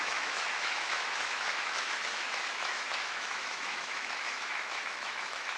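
Audience applauding, many hands clapping, fading a little near the end.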